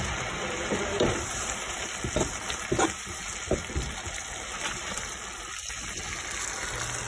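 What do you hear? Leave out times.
Spinach and tomatoes sautéing in a nonstick frying pan with a steady sizzle, and a spatula knocking and scraping against the pan at irregular moments as the greens are stirred.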